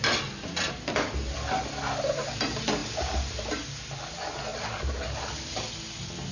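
Curry sizzling in a hot metal frying pan as a chef's spoon stirs in freshly added base gravy, the spoon scraping and knocking against the pan several times.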